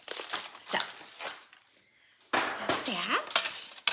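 Clear plastic zip-top bag crinkling and rustling as it is handled, in a run of short strokes over the first second and a half. After a brief pause, a louder burst of handling noise follows about halfway through.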